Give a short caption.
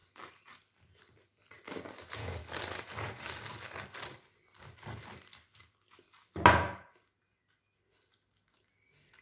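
Crisp crust of a freshly baked ciabatta crackling and tearing as hands break the loaf open. There are two long spells of crackling, each ending in a sharp crack.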